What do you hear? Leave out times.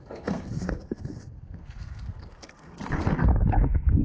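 River water splashing and sloshing at the camera.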